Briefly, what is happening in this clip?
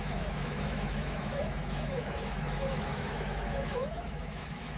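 A shoe repair finishing machine running steadily while a boot's sole is ground against its abrasive wheel, taking off the old crepe rubber.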